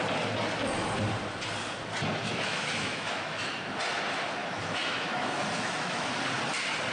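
Ice hockey play close by: skates scraping across the ice in a steady hiss, with scattered knocks and thuds of sticks, puck and players against the boards.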